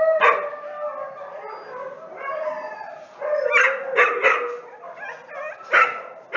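Kennelled shelter dogs howling and whining in long drawn-out calls, broken by sharp barks: one about half a second in, then several more in quick succession in the second half.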